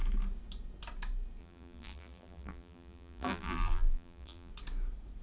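Sparse, irregular clicks from a computer mouse and keyboard at a desk, about a dozen over a few seconds, with a couple of short scuffing noises, over a low steady hum.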